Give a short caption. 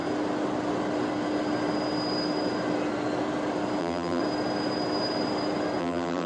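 Tosa Kuroshio Railway diesel railcar heard from inside the car, with a steady running hum as it slows into a station.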